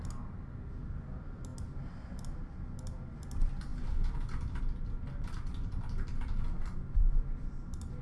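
Irregular light clicks of computer keyboard typing and mouse clicking, as a randomizer is set up and run. A soft thump comes near the end.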